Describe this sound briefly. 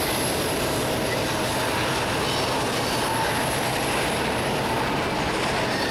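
Diesel locomotives of a freight train running past with a steady engine drone.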